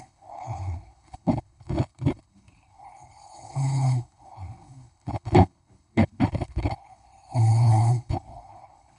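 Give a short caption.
A man snoring loudly in his sleep.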